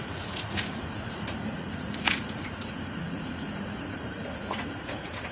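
Steady hiss of a portable heater running, with a few light clicks and taps from hands working at the snowblower engine's oil filler.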